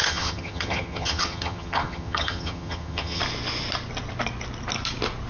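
A paper bag rustles loudly as a hand reaches into it, then close-miked chewing with crisp crunches and crackles of a fried cinnamon churro.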